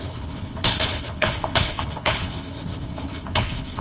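Chalk writing on a blackboard: faint scratching with several sharp taps as the chalk strikes the board.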